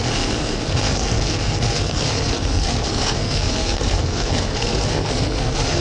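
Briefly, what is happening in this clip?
Torrential rain beating on a car's roof and windshield, heard from inside the cabin, over a steady rush of tyres on a flooded road. The noise is loud and even throughout, with a dense patter of drops.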